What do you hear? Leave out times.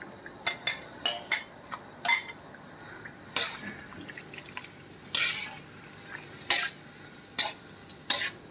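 Wire strainer clinking and scraping against a ceramic bowl and wok as squid slices are pushed into boiling water: about a dozen short, sharp clinks at irregular intervals. Underneath is the low, steady bubbling of the boiling blanching water.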